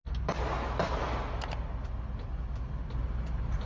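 A vehicle engine running with a steady low rumble. Two sharp, loud bangs come half a second apart about half a second in, followed by a couple of faint clicks.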